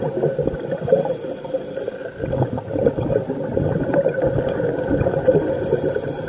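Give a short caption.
Scuba diver breathing through a regulator, heard underwater through the camera housing.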